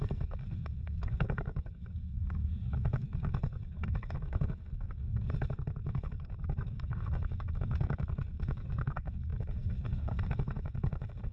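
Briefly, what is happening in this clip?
Vehicle driving fast on a rough dirt road, heard from inside the cabin: a steady heavy low rumble of tyres and suspension, broken by frequent short knocks and rattles from the bumps.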